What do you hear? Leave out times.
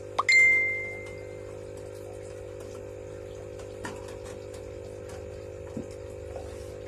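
Green wire hamster cage being closed.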